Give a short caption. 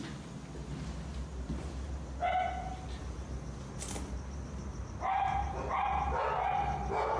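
A dog barking: a couple of single barks.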